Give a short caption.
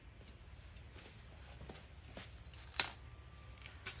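A few light metal clinks from handling a steel D-ring tie-down and its bolt-on bracket.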